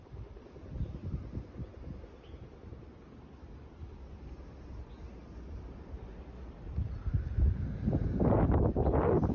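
Wind buffeting the phone's microphone: a low, rough rumble that grows into stronger gusts over the last couple of seconds.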